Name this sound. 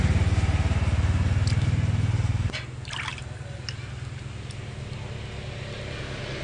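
engine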